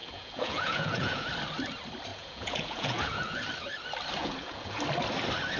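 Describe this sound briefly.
Small boat's hull slapped by choppy ocean waves as it drifts, with wind buffeting the microphone.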